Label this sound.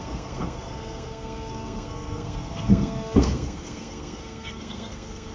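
baler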